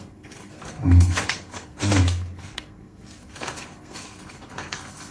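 Light kitchen handling noise: clicks and rustles of a plastic seasoning packet and utensils, with two short murmured hums from a man about a half and one and a half seconds in.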